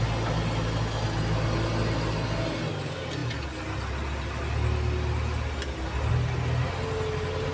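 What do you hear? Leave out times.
JCB 3DX backhoe loader's diesel engine running, heard from inside its cab as the machine drives.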